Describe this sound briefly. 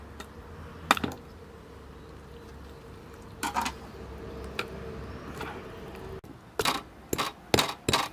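A heavy knife chopping into a large fish head on a wooden cutting board.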